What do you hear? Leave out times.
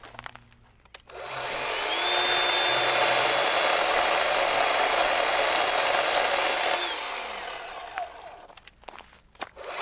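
Litheli 40V cordless electric chainsaw cutting into a small tree trunk in two runs.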